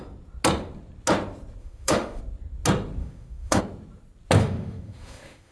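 Hammer blows driving a rebar stake into the ground: seven strikes about three-quarters of a second apart, each ringing briefly, the last one the loudest.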